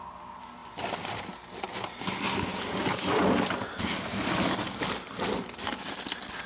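Irregular knocks, clunks and scraping of a plastic equipment box being handled in a compartment, starting about a second in and loudest about three and a half seconds in.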